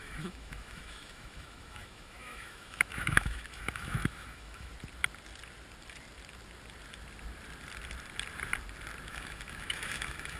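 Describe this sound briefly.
Skis ploughing through more than 50 cm of fresh powder snow.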